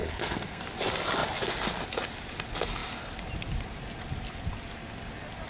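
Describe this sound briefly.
Hands adjusting a drip-irrigation emitter on plastic tubing among dry grass and leaves: scattered clicks and rustles over faint water hiss.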